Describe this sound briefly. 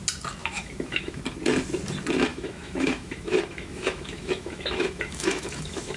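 A spoon stirring and scraping through a loaded burrito bowl of rice, beans, meat and salsa, with irregular clinks and wet squishing of the food.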